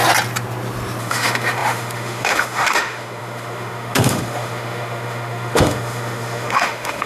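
Several sharp knocks and clicks of small metal parts and tools being handled and set down at a workbench, the loudest about four seconds in, over a steady low hum.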